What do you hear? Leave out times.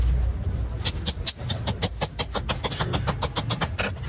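Hand hammer striking metal pins through a knife's wooden handle scales on a steel anvil, peening the rivets tight.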